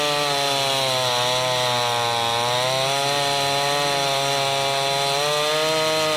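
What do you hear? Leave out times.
A 5200 two-stroke chainsaw running at high throttle while cutting through a log, its engine pitch dipping and recovering again and again as the chain bogs in the wood and frees up.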